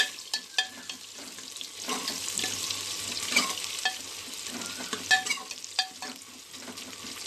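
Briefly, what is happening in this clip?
Chopped onions sizzling as they fry in hot oil in a pressure cooker, with a ladle clicking and scraping against the pot as they are stirred.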